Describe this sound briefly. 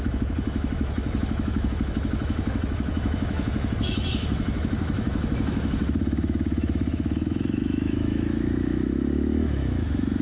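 Motorcycle engine with a carbon-fibre slip-on muffler, heard from the rider's position while riding in traffic.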